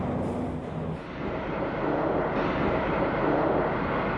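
Highway traffic: heavy vehicles passing with a steady engine hum, which gives way about a second in to a louder, rushing noise.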